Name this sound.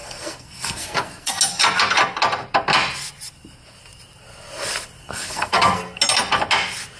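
bushing press tool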